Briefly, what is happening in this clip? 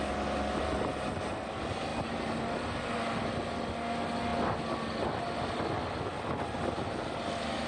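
Cat 330D crawler excavator's diesel engine and hydraulics working through digging and loading cycles, the engine pitch wavering up and down as it loads. A few short knocks and thuds come as bucketloads of soil are dumped into a steel tipper truck body.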